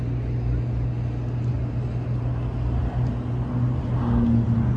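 Steady low hum of a running motor, with a faint higher tone joining about three seconds in.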